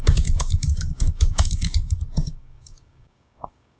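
Rapid typing on a computer keyboard for about two and a half seconds, then a single keystroke near the end.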